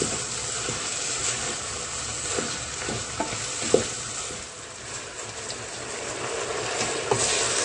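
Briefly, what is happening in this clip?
Boiled barbunya beans sizzling in hot tomato sauce in a steel pot as they are tipped in and stirred with a wooden spoon.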